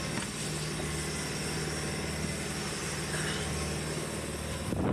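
Motorboat engine running steadily under way, with hull and water rush. Near the end, wind buffets the microphone as it is moved out from behind the windshield.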